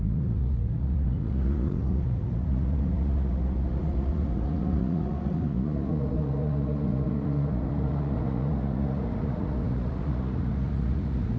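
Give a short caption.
Road traffic: engines of passing vehicles running over a steady low rumble, their pitch rising and falling as they speed up and slow down.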